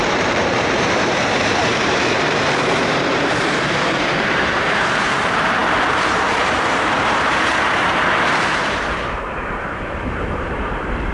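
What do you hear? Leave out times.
Airbus A380 jet engines running loud and steady as the airliner passes, with a faint whine that slowly bends in pitch.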